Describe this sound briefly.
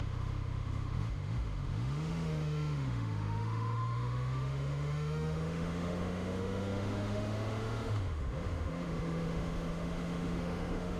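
Yamaha MT-09's inline three-cylinder engine running under way, with a rush of wind.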